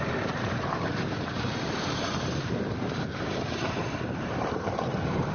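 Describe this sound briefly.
Off-road jeep driving slowly over a rough gravel track: a steady low rushing noise of engine and tyres on loose stones, with wind buffeting the microphone.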